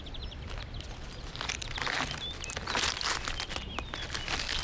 river Drava, Dvorjane - gravel walk, spring
Starše, Slovenia, 10 May 2015